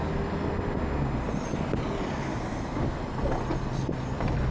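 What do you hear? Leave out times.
Car running at low speed, heard from inside the cabin.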